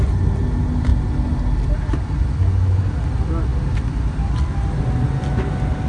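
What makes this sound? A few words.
outdoor ambience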